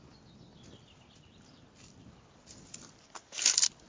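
Crunching rustle of dry dead plant stalks and grass stepped through, in a few short bursts, the loudest near the end.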